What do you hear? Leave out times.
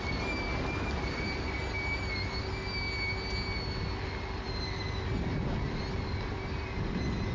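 Steel wheels of a Tatra T3 tramcar squealing faintly on the rails as the tram is moved over the low-loader trailer's track, over a steady low rumble.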